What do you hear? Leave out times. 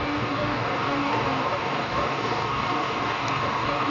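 Chery QQ's small petrol engine idling steadily.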